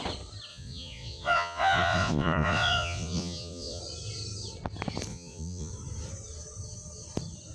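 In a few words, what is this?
rooster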